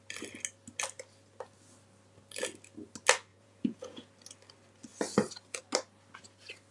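Squares of metallic and patterned paper being handled and pressed together on a desk: short, scattered rustles and taps, several over a few seconds.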